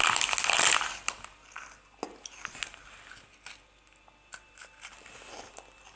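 A snack wrapper crinkling and rustling loudly for about a second and a half, then faint, scattered crunching as a snack is chewed.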